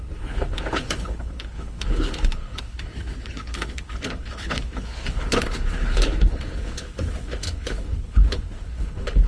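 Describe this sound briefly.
Handling noises from a furnace blower compartment: scattered clicks, knocks and metal scrapes as the sheet-metal blower housing and its wiring are worked by hand.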